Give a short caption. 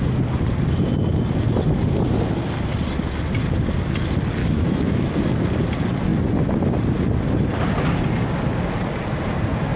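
City street traffic heard from a moving bike: a steady rumble of road and wind noise.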